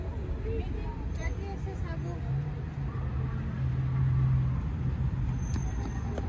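Road traffic on a city street, with the steady rumble of passing cars and a vehicle's low engine drone swelling as it goes by, loudest about three and a half seconds in.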